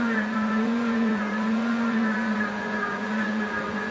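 Pampered Chef Deluxe Cooking Blender running loud on its grind cycle, grinding quick-cooking oats into oat flour while a tamper pushes them down; the motor holds a steady whine that wavers slightly in pitch.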